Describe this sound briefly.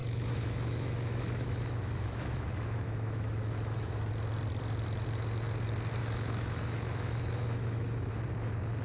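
A 2004 Harley-Davidson Sportster XL883's air-cooled V-twin runs loud through shotgun exhaust pipes with baffle inserts.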